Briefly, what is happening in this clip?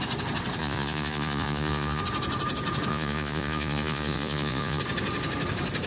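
1901 Burrell 7 nhp compound traction engine under way on the road, heard from its footplate: steady mechanical running noise.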